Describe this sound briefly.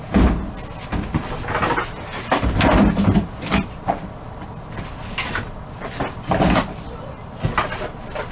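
Irregular knocks, taps and thuds of objects being handled and set down in a small room, about a dozen spread through the stretch with quiet gaps between.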